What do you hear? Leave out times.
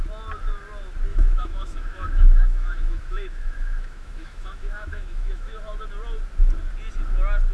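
Wind rumbling on an action camera's microphone over river water splashing and lapping against an inflatable raft, with occasional knocks and splashes from paddles.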